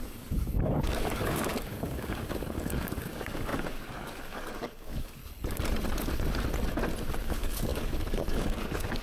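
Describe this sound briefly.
Mountain bike descending a steep, loose, rocky trail, heard from a camera mounted on the rider: tyres rolling over dirt and rock, and the bike clattering over bumps.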